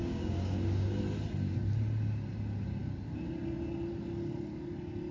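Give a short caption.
Street traffic.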